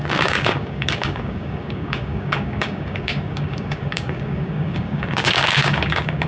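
Clear plastic snack package crinkling and crackling as it is handled and turned over, with a louder burst of rustling about two thirds of the way in.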